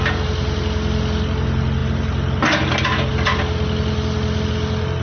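Case Super K backhoe's diesel engine idling steadily, with a few short knocks about halfway through.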